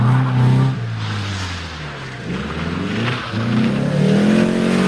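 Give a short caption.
Rally cars driven hard on a tarmac stage, one after another: engines revving high and dropping again and again through gear changes and lifts.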